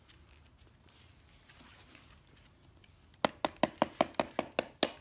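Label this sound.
metal pan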